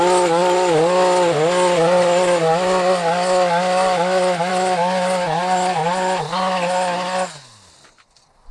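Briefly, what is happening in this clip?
Handheld gas string trimmer running at speed, its pitch wavering slightly.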